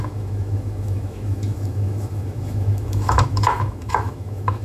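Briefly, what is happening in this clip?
Kitchen knife chopping kencur (aromatic ginger) leaves and stems on a cutting board.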